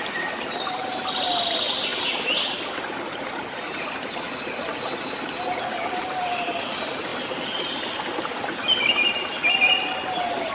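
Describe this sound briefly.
Forest ambience of birdsong over a steady hiss of running water. Several birds call between 2 and 5 kHz.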